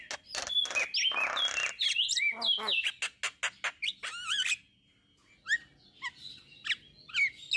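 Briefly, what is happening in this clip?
Male Javan myna singing, a varied run of sharp clicks, chips and whistled notes.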